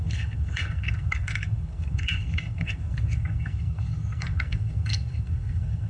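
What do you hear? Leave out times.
Scattered light clicks and taps of hard 3D-printed plastic parts as a float is squeezed into a float-valve housing, with a couple of sharper clicks, over a steady low hum.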